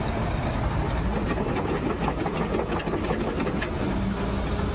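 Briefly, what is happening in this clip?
Diesel engines of a crawler bulldozer and an excavator running steadily while the bogged dozer is worked out of the mud.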